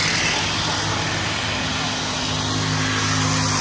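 Motor vehicle engines running steadily, with a low even hum over road noise.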